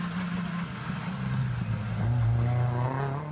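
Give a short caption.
Rally car engines at full throttle as the cars pass on a wet road.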